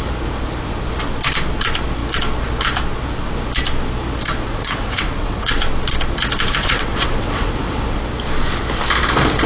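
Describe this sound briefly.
Typing on a Ducky Mini 60% mechanical keyboard with clicky Cherry MX Green switches.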